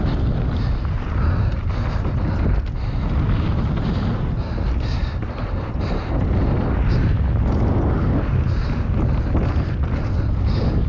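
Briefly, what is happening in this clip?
Wind buffeting the camera microphone over a mountain bike descending a dirt trail at speed: tyres rumbling on the ground and the bike clattering and rattling, with frequent sharp knocks from bumps and roots.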